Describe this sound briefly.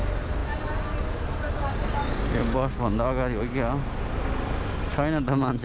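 Motorcycle engine running with road and wind noise while riding through traffic, a steady low rumble.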